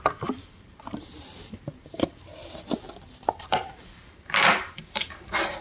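Paper lid of a Nissin Cup Noodle cup being peeled back and the cup handled: an irregular series of small clicks, crinkles and scrapes, with one louder rustle about four and a half seconds in.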